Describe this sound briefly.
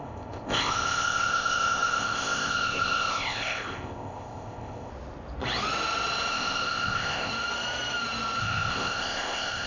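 DeWalt rotary buffer with a wool pad running on car paint, giving a high, steady whine.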